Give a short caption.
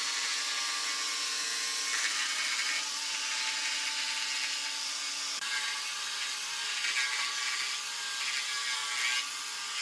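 Dongcheng DMQ85 electric jigsaw running and cutting a curve through a pine board: a steady motor whine with the blade rasping through the wood.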